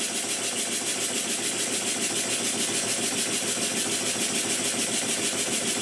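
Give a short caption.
Small model steam engine (horizontal mill engine, circa 1896) running steadily on compressed air: a fast, even chuff of exhaust beats with a constant hiss. Its too-thin crank pin is working loose in the crank webs.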